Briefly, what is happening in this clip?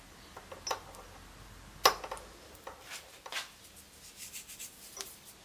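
Metal teaspoon clinking and scraping against a small ceramic espresso cup while stirring an oil-and-spice mixture.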